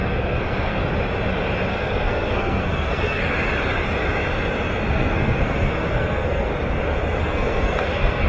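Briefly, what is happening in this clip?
Steady, loud mechanical rumble.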